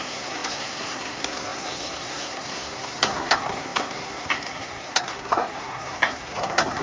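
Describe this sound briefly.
Vegetables sizzling in hot oil in a steel wok while a metal ladle stirs them.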